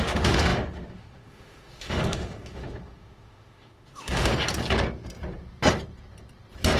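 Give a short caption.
A wooden, frosted-glass sliding door rattling and sliding in its track in about six short bursts.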